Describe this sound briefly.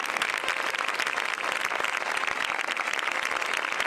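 A large crowd applauding steadily, a dense patter of many hands clapping at once.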